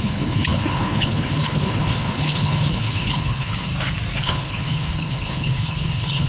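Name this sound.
insects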